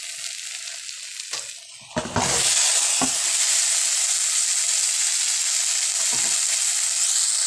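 Spiced masala paste sizzling in a hot kadai. About two seconds in, boiled potatoes and green peas go into the pan with soft thuds, and the sizzle jumps much louder and stays steady, with a couple more thuds later.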